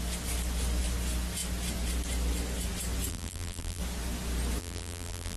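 Bristles of a small paintbrush stroking weathering powder onto the plastic shell of an HO-scale model locomotive. A quick run of faint, light scratches in the first half stops a little past halfway, over a steady low hum.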